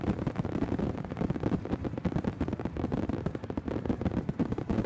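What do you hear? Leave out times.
Starmine barrage of aerial firework shells launching and bursting in rapid, overlapping booms with no gaps between them.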